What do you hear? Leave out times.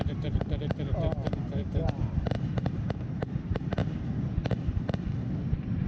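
Aerial fireworks display: shells bursting in a continuous run of bangs and crackles, with people's voices in the background now and then.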